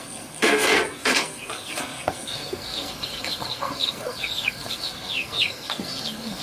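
Chickens: two loud, harsh squawks about half a second in, then a steady run of rapid high, falling peeps from chicks.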